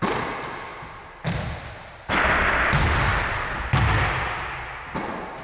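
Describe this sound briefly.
A basketball bouncing and striking hard surfaces in an echoing gym with a wooden floor.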